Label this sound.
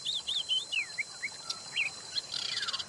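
songbird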